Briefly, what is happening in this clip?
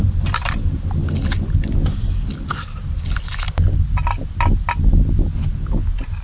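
A metal spoon scraping rice out of a metal bowl into a cooking pot: a run of short scrapes and clinks over a low steady rumble.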